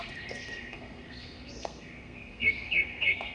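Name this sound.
bird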